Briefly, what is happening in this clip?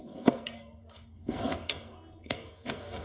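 Clicks, knocks and short scrapes of a snap-off utility knife and steel ruler being handled against a leather strip on a cutting mat.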